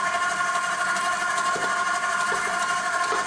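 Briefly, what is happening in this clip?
KitchenAid stand mixer running steadily with its whisk attachment, a constant motor whine, beating eggs and oil into the dry cake ingredients.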